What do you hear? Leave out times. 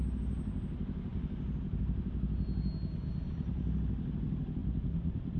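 Kawasaki Ninja 400's parallel-twin engine running at steady low revs, with no clear revving up or down.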